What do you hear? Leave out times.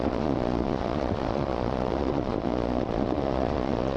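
Steady road noise of a car driving along: tyres on pavement and wind rushing past, an even noise with no changes in level.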